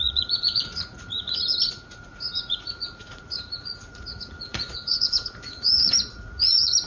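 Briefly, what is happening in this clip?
Baby chicks peeping nonstop, a rapid string of short high-pitched cheeps.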